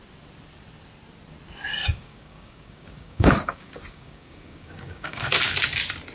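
Bars of soap being handled: one sharp tap a little past halfway, then a short run of crackly scraping and clicking near the end as a bar is worked loose from among the others.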